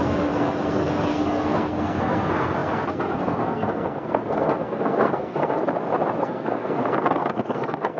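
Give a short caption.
Wind buffeting the microphone over the steady rumble of jet airliners taxiing.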